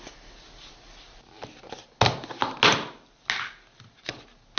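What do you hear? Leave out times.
Cardboard box and plastic wrap of frozen nuggets crinkling and tearing, with knocks of pans set on a glass hob and a few short beeps from its touch controls.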